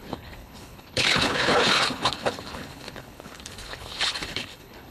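A shovel scraping into gravel and soil and tipping the load into a post hole around a wooden post: a loud crunching rush of stones about a second in, lasting under a second, then a lighter scrape near the end.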